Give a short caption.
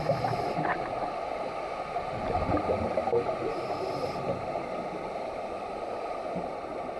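Muffled underwater noise picked up by a submerged camera, with crackling and gurgling from scuba divers' exhaled bubbles that swells a few times.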